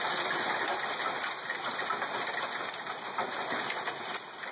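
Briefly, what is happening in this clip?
Hailstorm: heavy rain with small hailstones falling, a steady rushing hiss dotted with many sharp ticks of hail hitting the ground.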